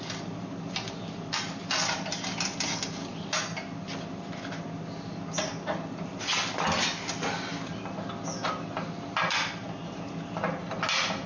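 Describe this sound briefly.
Irregular metal clinks and knocks as a pressure-washer pump is worked onto the engine's vertical shaft, keyway being lined up, and mounting bolts are handled into place.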